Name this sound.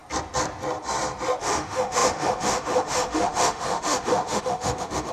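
file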